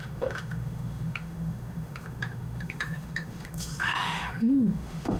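Soft wet mouth clicks and swallowing while drinking from a glass, then a breathy exhale about three and a half seconds in, a short voiced hum that rises and falls, and a sharp click near the end.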